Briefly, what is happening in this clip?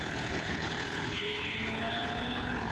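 Several street stock race cars' engines running together around a dirt oval, a steady layered drone heard from the grandstand.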